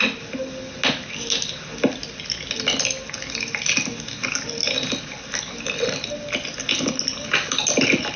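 Close-miked ASMR eating: wet, sticky mouth sounds of biting and chewing an edible look-alike laundry pod, with many small irregular clicks and smacks.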